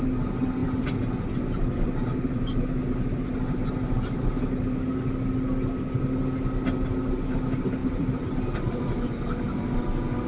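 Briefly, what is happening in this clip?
XCMG LW500HV wheel loader's diesel engine running steadily, heard from the operator's cab.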